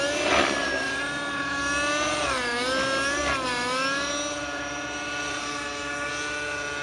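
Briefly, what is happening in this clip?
Align T-Rex 600N nitro RC helicopter in flight, its Redline .53 glow engine with Redline Hi Flow tuned pipe running together with the rotors. The engine note holds high and nearly steady, rising and sagging in pitch as the helicopter manoeuvres.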